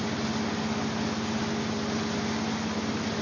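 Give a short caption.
Wake boat's engine running at a steady cruising speed, a constant hum under the rushing wash of its wake.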